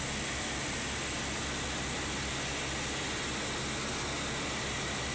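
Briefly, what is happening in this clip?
Cabin noise of a Beechcraft BE-76 Duchess in flight: its twin four-cylinder piston engines and propellers running with a steady, loud drone.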